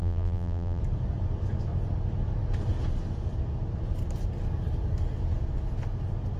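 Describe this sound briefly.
Alexander Dennis Enviro 500 double-decker bus running at steady cruising speed, heard from inside the cabin: a continuous low engine and road rumble with a few faint clicks and rattles.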